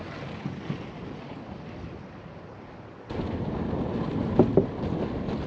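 Bicycle riding along a wooden boardwalk: steady wind on the microphone and rolling noise, jumping suddenly louder about three seconds in, with two short knocks about a second later.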